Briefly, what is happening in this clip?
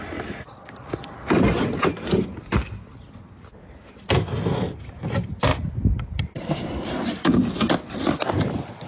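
Stunt scooter riding on concrete: the small wheels roll with a rough hum, broken by sharp clacks and knocks at irregular intervals as the deck and wheels land and grind on a metal rail and a wooden box.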